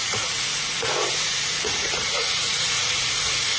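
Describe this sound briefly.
Lemongrass, chillies, garlic and sliced beef sizzling in oil in a frying pan, with a slotted metal spatula stirring and scraping, clinking sharply against the pan many times.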